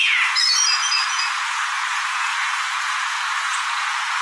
Walking Holme Foundry
In the river at the side of the foundry.